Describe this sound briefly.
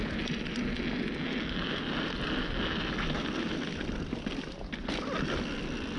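Mountain bike ridden fast down a dirt trail: tyres rolling and crunching over dirt under a steady rumble of wind on the camera microphone, with frequent clicks and knocks as the bike rattles over bumps.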